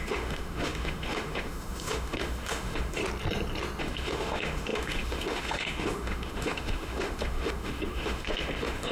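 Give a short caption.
Close-miked chewing of cooked gondre greens (Korean thistle), a run of many quick, wet mouth clicks and soft crunches.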